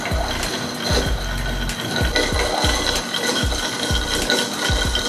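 Wooden swizzle stick spun between the palms in a glass of crushed ice and cocktail, churning the ice: a steady rattling clatter of ice against the glass, with irregular low knocks about three times a second.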